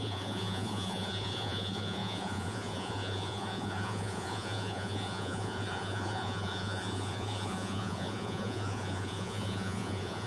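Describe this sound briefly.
Truck-mounted borewell drilling rig running steadily while drilling and flushing the hole: a continuous machine drone with a low hum and a high whine that fades in and out.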